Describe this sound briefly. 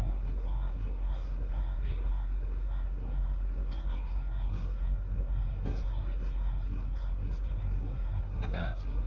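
Steady low rumble of idling vehicle engines, with faint, indistinct voices now and then.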